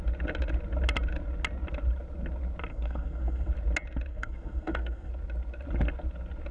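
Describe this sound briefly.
Mountain bike riding down a rough trail, heard from a GoPro on the bike or rider. Wind and vibration make a constant low rumble on the microphone, with frequent sharp clicks and rattles of the bike over bumps.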